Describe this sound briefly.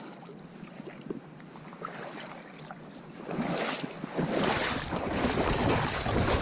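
Water splashing and rushing as a hooked fish is drawn through shallow, rocky water and scooped into a landing net.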